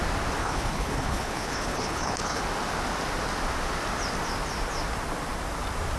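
Steady outdoor background hiss with a low wind rumble, over which a small bird gives short high chirps in three little groups about two seconds apart. A single sharp click comes near the middle.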